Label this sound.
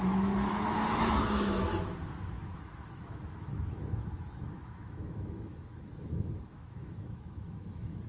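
thunder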